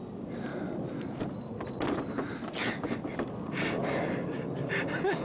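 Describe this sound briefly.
A person climbing over a wooden garden fence.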